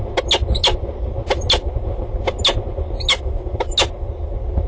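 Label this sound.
ticks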